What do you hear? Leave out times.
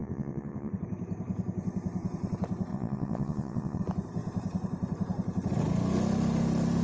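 Motorcycle engine running steadily while riding.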